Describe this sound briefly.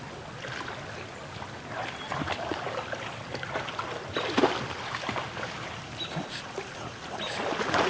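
A deer wading through a flooded creek.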